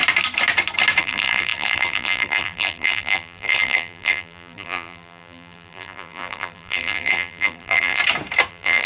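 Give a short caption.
Steel tie rod parts and tools clinking and rattling against each other as they are handled in a shop press.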